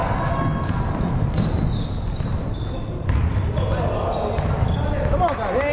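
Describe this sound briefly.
Indoor basketball game: shouting voices from players and bench over a ball bouncing on the hardwood court floor, echoing in the gym.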